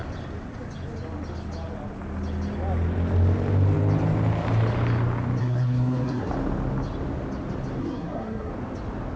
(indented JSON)
{
  "title": "Berlin: Vermessungspunkt Friedel- / Pflügerstraße - Klangvermessung Kreuzkölln ::: 30.11.2011 ::: 16:16",
  "date": "2011-11-30 16:16:00",
  "latitude": "52.49",
  "longitude": "13.43",
  "altitude": "40",
  "timezone": "Europe/Berlin"
}